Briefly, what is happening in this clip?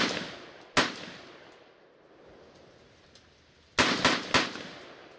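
Five shots from a Smith & Wesson M&P15 Sport II 5.56 mm AR-15-style rifle, each echoing off the range.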